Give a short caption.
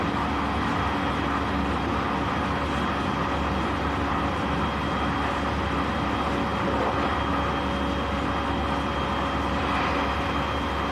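JR East E531 series electric train running steadily at speed, heard from inside a motor car.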